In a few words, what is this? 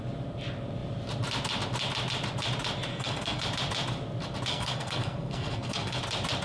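keyboard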